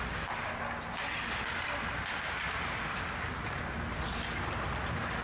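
Ice hockey skate blades scraping and carving on the rink ice in repeated bursts of hiss, with sticks and puck clacking.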